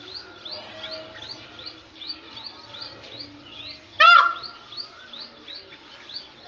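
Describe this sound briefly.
Birds calling.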